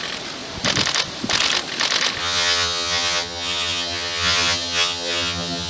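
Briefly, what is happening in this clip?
Many camera shutters clicking in rapid, overlapping bursts from a press pack, over low murmured voices.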